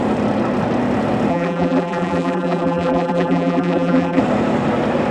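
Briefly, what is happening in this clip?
Motorboat engine running steadily at speed, a constant hum under a dense rush of water and wind.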